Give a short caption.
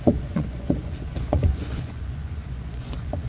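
A car pedal being pumped by a foot in a canvas Vans Old Skool sneaker gives short, dull knocks.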